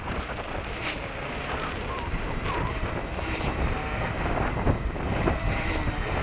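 Strong wind buffeting the microphone, growing louder in the second half, with the faint whine of an Align T-Rex 250 electric RC helicopter wavering up and down in pitch as it manoeuvres.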